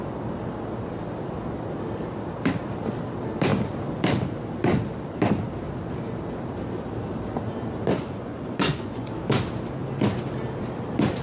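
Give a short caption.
Hammer blows on a wooden pallet being knocked apart.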